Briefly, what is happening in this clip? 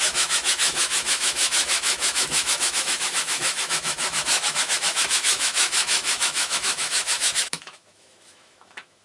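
Hand rubbing on paper laid over plywood.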